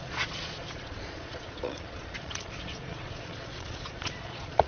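Gloved hands pulling apart roasted pork leg meat on a wooden board: faint scattered clicks and handling noises over a low steady hum, with one sharper click near the end.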